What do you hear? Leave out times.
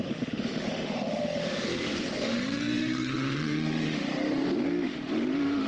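Yamaha WR450F single-cylinder four-stroke dirt bike engine running under throttle on a trail ride, its revs rising and falling with gear changes.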